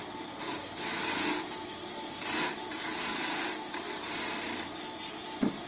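Small electric corn grater running, its spinning drum rasping as fresh corn cobs are pushed back and forth against it, grating the kernels into pulp for pamonha, in repeated strokes about a second long. A short knock near the end.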